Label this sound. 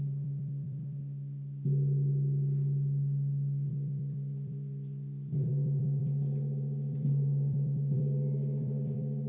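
gong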